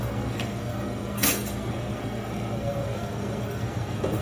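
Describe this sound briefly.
Metal kitchen utensils clinking.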